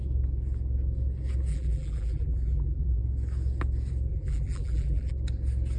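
Light rubbing, scraping and soft clicks of fingers handling and opening a stiff new leather bifold wallet, with a denser rustle near the end. A steady low hum runs underneath.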